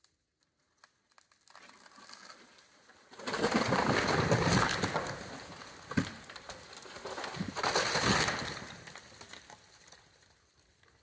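A felled tree crashing down through the branches about three and a half seconds in, with a heavy thud as it lands, then a second tree crashing down a few seconds later, knocked over by the first.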